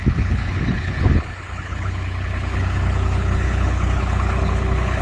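Swaraj 855 FE tractor's three-cylinder diesel engine running steadily as it pulls a laser land leveller, growing slowly louder as it comes closer. A few brief thumps near the start.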